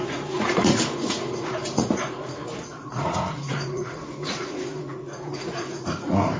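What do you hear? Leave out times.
Two Griffon Fauve de Bretagne dogs play-fighting, with short growls and whines in bursts through the tussle.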